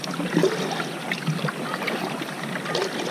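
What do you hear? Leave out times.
Kayak paddle working in calm water: small, irregular splashes and drips from the blades.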